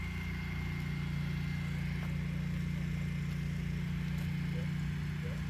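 A steady low engine drone, as of an engine idling close by, with a faint steady high whine above it.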